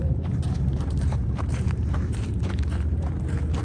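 Footsteps on gravel, irregular steps several times a second over a steady low rumble.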